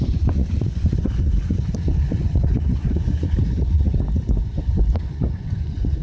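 Vehicle driving over snow, heard from inside the cab: a steady low rumble with many small irregular knocks.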